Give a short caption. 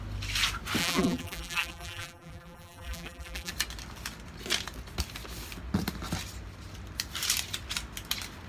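Handling stickers peeled from their backing and pressed by hand onto a cardboard box wrapped in plastic stretch film.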